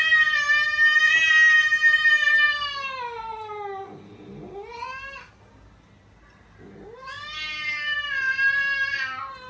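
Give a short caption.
A domestic cat yowling in long, drawn-out wavering calls.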